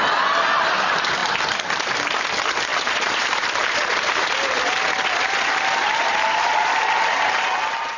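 Studio audience applauding, with some cheering voices, fading out quickly near the end.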